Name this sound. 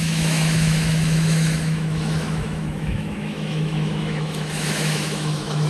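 waves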